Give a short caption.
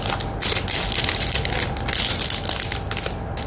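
Thin plastic wrapper crinkling as it is handled and cut open with small scissors, in irregular crackles.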